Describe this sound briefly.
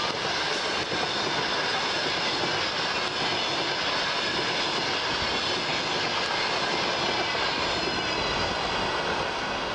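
Passenger train hauled by an EP20 electric locomotive passing close by at speed: a loud steady rush of wheels on rail.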